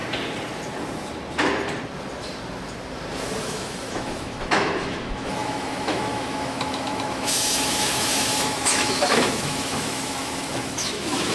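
Snack-making machinery running with a steady hum, broken by several sharp metal clanks. Just past halfway there is a rush of hiss lasting about a second.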